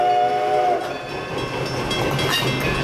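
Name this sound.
steam train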